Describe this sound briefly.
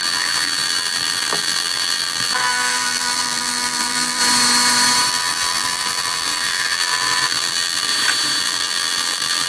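Vertical milling machine running.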